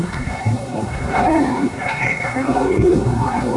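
A cat meowing several times, long calls that rise and fall in pitch.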